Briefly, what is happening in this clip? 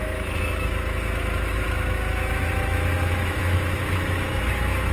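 Kart engine running at speed on the onboard microphone, its pitch rising and falling through the corners.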